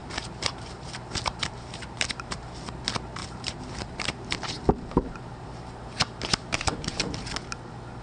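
A tarot deck being shuffled and handled by hand: a run of quick, irregular card clicks and riffles, with two sharper clicks about four and a half seconds in.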